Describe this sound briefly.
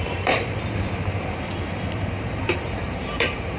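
A few sharp clinks of a metal utensil against a plate during a meal.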